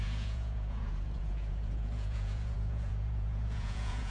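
Septic pumping truck's engine and vacuum pump running with a steady low drone while a suction hose draws out the old septic tank. A rushing hiss of suction swells at the start and again near the end.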